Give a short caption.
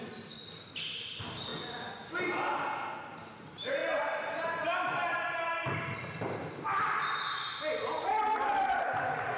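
A basketball bouncing on a gym floor during play, with indistinct shouting and calls from players. The sound echoes around a large gymnasium.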